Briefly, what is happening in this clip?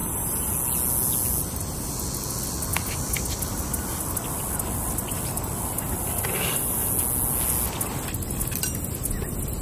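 Steady faint outdoor background hiss with a few soft taps and clicks of shrimp, scallion pieces and a bamboo skewer being handled on a wooden cutting board.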